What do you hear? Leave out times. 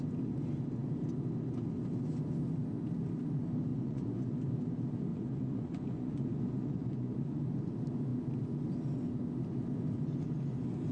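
Steady airliner cabin noise during descent: the low rumble of engines and airflow over the fuselage, unchanging, with a faint steady hum in it.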